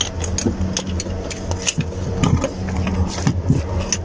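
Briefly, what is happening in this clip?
Scattered light metallic clicks and clinks as hand tools and a wiring-harness retaining bolt are handled on a transmission, over a faint steady hum.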